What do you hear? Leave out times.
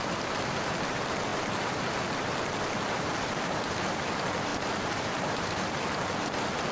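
Steady rain falling on a water surface: a dense, even hiss of drops that holds constant throughout.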